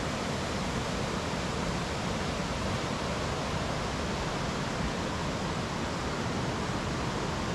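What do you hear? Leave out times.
Steady rush of a small waterfall and rapids pouring over bare rock ledges.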